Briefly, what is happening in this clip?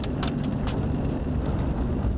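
Severe supercell winds and rain hitting a moving vehicle, heard from inside.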